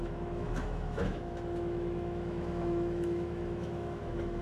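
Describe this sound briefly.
Skid steer loader engine running steadily.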